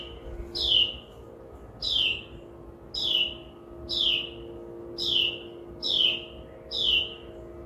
Sound effects > Animals
BIRDSong-Samsung Galaxy Smartphone, CU Carolina Wren, Chirping Nicholas Judy TDC
A carolina wren chirping.